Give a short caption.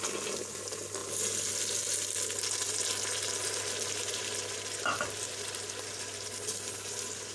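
Par-boiled white beans tipped into hot oil with fried onion and tomato and pepper paste in a stainless-steel pot.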